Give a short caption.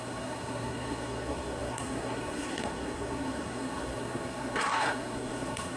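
TIG welder tack-welding the corners of a small steel box: a steady machine hum.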